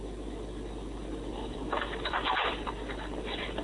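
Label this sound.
wire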